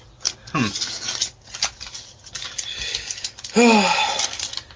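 Foil Pokémon booster pack crinkling and tearing as it is opened by hand, with light rustling and clicking of cards. A short hum or murmur from the man about four seconds in.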